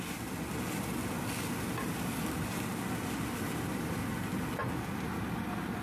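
Soya granules frying in a little oil in a small nonstick pan while being stirred with a spatula: a steady frying sound with the rustle and scrape of stirring. A sharp knock about four and a half seconds in, with a fainter one about one and a half seconds in.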